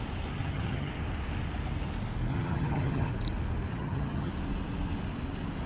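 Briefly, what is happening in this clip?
Steady wind noise rumbling and hissing on the camera microphone, with no clear separate events.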